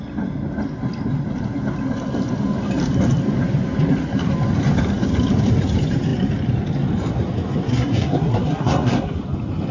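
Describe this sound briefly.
City trams running on street track: a heavy rolling rumble of steel wheels on rails builds to a loud close pass.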